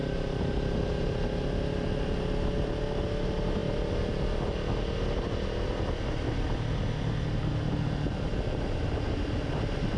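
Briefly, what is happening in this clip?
Kawasaki Ninja 250 parallel-twin engine heard through a BEET Japan NASSERT Evolution Type II titanium slip-on muffler while riding.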